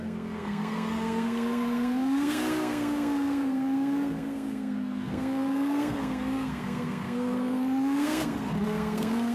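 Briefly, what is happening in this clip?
Rally car engine heard from inside the cabin, revving up and down continuously as the car is driven hard.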